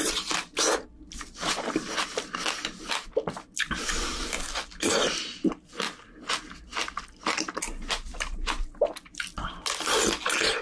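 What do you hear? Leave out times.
Close-miked biting and chewing of cold plums chilled on dry ice: crunchy bites into the firm fruit and wet, juicy chewing in irregular bursts.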